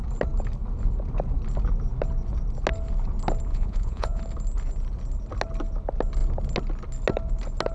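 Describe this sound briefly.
Car driving slowly over a rough gravel and dirt road, heard from inside the cabin: a steady low rumble with frequent, irregular clicks, knocks and rattles as the car jolts over the uneven surface.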